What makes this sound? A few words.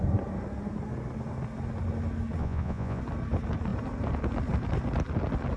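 outboard motor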